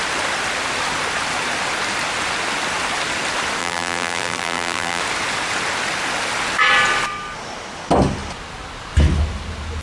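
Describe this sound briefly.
Steady rush of river water over falls.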